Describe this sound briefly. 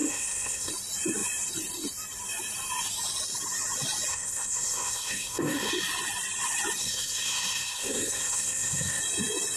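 Gas brazing torch flame hissing steadily and high-pitched while it heats copper refrigerant pipe joints for brazing.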